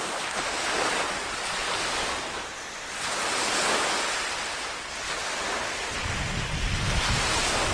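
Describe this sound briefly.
Small waves washing against the shore in repeated surges.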